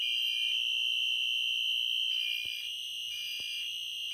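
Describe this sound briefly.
Fire alarm horns sounding at full volume, set off by a pull station.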